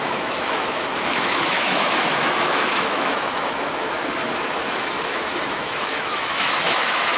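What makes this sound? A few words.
ocean waves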